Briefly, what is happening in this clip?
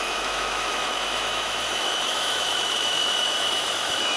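Cordless EGO Power+ pole hedge trimmer running: its electric motor spins up with a rising whine and runs steadily, trimming the top of a conifer hedge.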